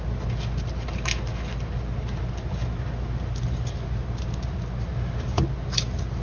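Game cards being handled: scattered faint clicks and light rustles of card stock, over a steady low hum.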